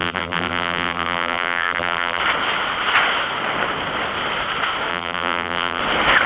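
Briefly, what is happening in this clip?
Wind rushing over a moving action camera's microphone as a mountain bike rolls along a tarmac path, with steady tyre noise and occasional knocks from bumps.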